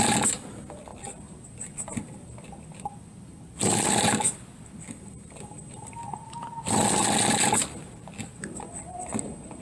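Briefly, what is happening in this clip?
Miniature spark-ignition four-stroke pushrod engine being hand-started by flicking its flywheel after priming.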